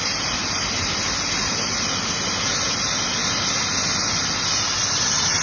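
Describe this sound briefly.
Portable pressure-pot sandblaster's nozzle blasting abrasive onto a rusty steel truck bracket, a steady hiss that barely changes.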